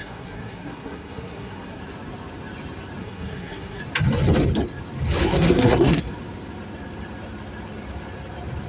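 Steady running noise of a moving road vehicle picked up by a phone mounted on it, with two loud low rumbling bursts a little past the middle and another near the end.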